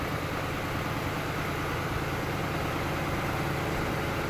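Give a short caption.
Tractor engine running steadily at low speed while it pulls an inter-row weeder through the soil.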